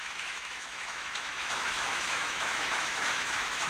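Audience applauding, the clapping growing steadily louder.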